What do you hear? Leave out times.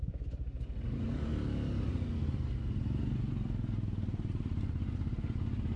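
Motorcycle engine running and being throttled on and off, its pitch rising and falling several times.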